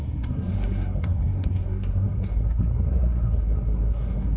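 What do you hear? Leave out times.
Steady low road and engine rumble inside a moving car's cabin, with a few short knocks and rattles.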